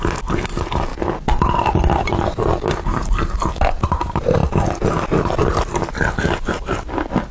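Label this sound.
chewing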